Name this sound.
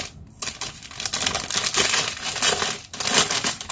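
plastic bag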